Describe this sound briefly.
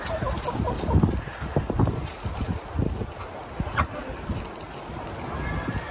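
Chickens clucking quietly, over low rustling and a few sharp clicks.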